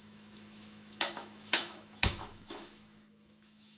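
Gas stove being switched on: three sharp clicks about half a second apart, the last with a low thump.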